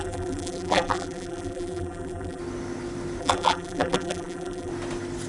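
A few sharp clicks and knocks of a maggot container being handled, once about a second in and then three close together a little past the middle, over a steady low hum.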